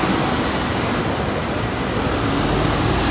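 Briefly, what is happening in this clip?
City buses running at a bus interchange over steady traffic noise.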